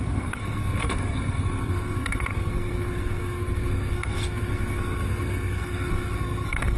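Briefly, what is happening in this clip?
ATV engine idling steadily, with scattered knocks and clicks from handling.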